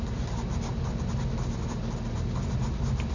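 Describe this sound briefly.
Graphite pencil scratching faintly on drawing paper in quick repeated strokes, shading feathers.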